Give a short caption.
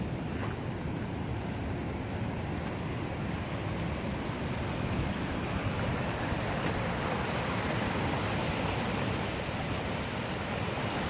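Water pouring over a dam spillway into a lake.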